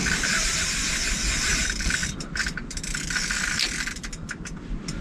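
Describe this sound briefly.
Fishing reel being cranked in several spells with short pauses, a fast mechanical ratcheting whir, as a hooked fish is reeled in through the ice.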